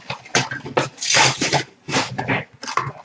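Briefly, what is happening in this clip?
Plastic shrink wrap and card packs from a box of hockey trading cards crinkling and tearing as they are unwrapped and handled, in irregular bursts of rustling.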